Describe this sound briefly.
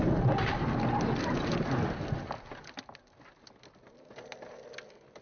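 Car collision heard from inside the car carrying the dashcam.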